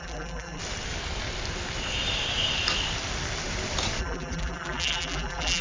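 Boiled peas frying in oil and spice powders in a non-stick kadai: a steady sizzle over a low rumble as the peas' leftover boiling water cooks off. There is a light knock about three and a half seconds in, and wooden-spatula stirring starts near the end.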